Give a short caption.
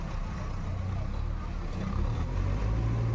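Diesel engines of a JCB 3DX backhoe loader and a tractor with a front-loader attachment running steadily at close range, a deep engine rumble throughout.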